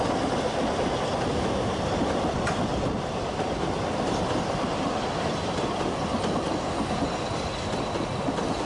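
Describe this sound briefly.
Narrow-gauge steam train passing a level crossing.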